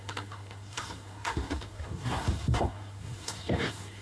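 A few sharp clicks and knocks of small objects being handled, the loudest a little under three seconds in and another near the end.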